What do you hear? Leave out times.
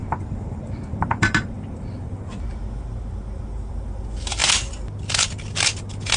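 Cooking handling sounds at a frying pan: scattered clicks and knocks.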